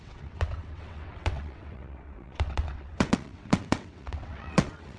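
Aerial fireworks shells bursting overhead: about ten sharp bangs at irregular spacing, coming closer together from about halfway in, with a low rumble between them.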